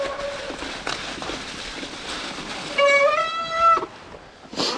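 Hydraulic disc brakes on a Cube mountain bike squealing under braking: one steady high squeal that stops under half a second in, and another about two and a half seconds in, lasting about a second and rising slightly in pitch. The rider puts the brake noise down to air in the brake line.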